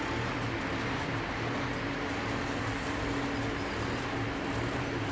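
Steady mechanical noise with a low, even hum and a faint regular low pulse.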